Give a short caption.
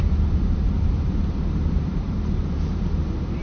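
A vehicle's engine running steadily, a low rumble.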